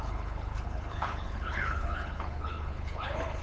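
Street background: a steady low hum, with voices of people talking in the background and a few light knocks.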